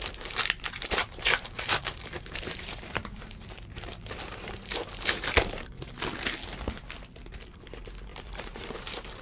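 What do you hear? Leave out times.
Trading card pack wrappers being torn open and crinkled by hand, a quick run of crackles and rips.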